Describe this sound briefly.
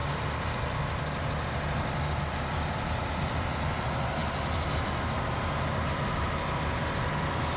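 Diesel engines of sugarbeet harvest machinery, a tracked John Deere tractor and beet trucks, running steadily with mechanical noise.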